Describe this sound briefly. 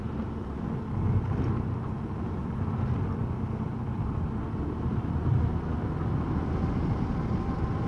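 A small motorcycle's engine running steadily while riding along a road, with a dense low rumble of engine, road and wind noise.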